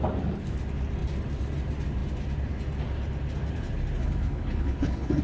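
Steady low rumble of running machinery, with one sharp clink of metal just after the start and a couple of faint knocks near the end.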